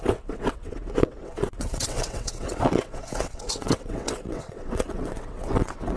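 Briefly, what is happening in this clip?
Freezer frost being bitten and chewed close to a clip-on microphone: a dense, continuous run of crisp crunches and crackles.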